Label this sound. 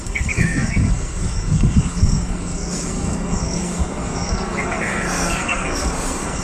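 insect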